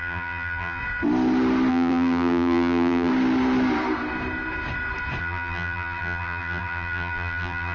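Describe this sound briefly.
Railroad grade-crossing bell ringing steadily.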